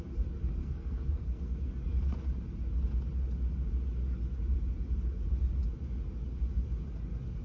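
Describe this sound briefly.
Steady low rumble in the cabin of a Boeing 737-800 taxiing after landing, its CFM56-7B engines at idle.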